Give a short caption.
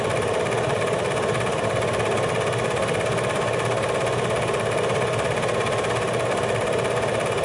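Film projector running, a steady mechanical whir and clatter that does not change when the scenes change.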